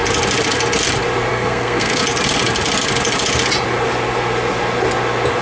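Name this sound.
sewing machine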